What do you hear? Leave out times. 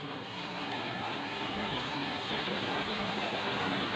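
Rushing mountain stream tumbling over rocks.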